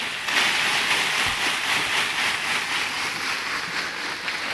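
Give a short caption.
Dry leaf bedding in a cricket-rearing box rustling as hands dig through it to shake out the crickets at harvest.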